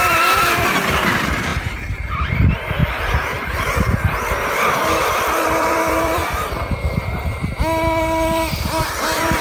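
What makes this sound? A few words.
RC car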